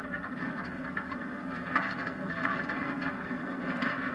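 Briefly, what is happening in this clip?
Onboard rolling noise of a downhill gravity kart: wheels rumbling on asphalt with wind. A steady rush that grows gradually louder as the kart gathers speed.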